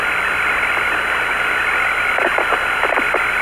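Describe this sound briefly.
Steady hiss of the Apollo lunar surface radio downlink, with a faint steady whine, in a gap between transmissions.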